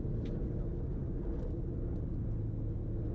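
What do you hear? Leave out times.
Steady low rumble throughout, with a few faint sharp knocks from racquetball strikes.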